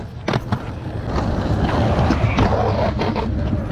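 Skateboard on concrete: a sharp clack of the board against the ledge just after the start and two more soon after, then a stretch of wheels rolling and scraping over the concrete, and another sharp clack near the end.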